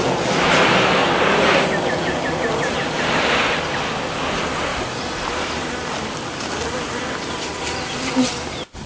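Honeybees buzzing at an open wooden hive, a steady wavering drone that breaks off abruptly near the end.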